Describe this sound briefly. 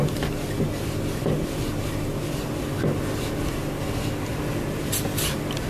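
Wooden rolling pin rolling dough out thin on a floured wooden cutting board: a soft scratchy rubbing with a few light knocks of the pin against the board.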